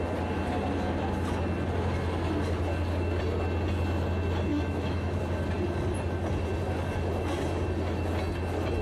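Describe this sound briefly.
Loaded grain cars of a Wisconsin & Southern freight train rolling past on the rails.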